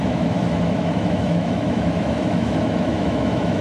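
Steady, loud rush of airflow in a glider cockpit with the small side vent window open.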